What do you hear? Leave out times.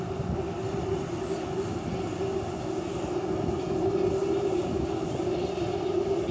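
Personal watercraft engine running hard to pump water up the hose to a Jetovator, with the rush of its water jets: a steady loud drone.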